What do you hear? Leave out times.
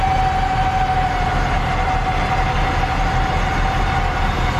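Tow truck winching a stuck vehicle out: a steady engine rumble under a continuous high whine that sags slightly in pitch, typical of the hydraulic winch drive working under load.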